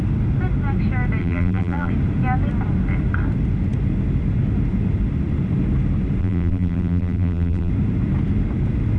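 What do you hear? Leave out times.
Steady cabin roar inside a Boeing 737 in flight on its descent: the low, even rumble of engines and airflow heard from a window seat over the wing.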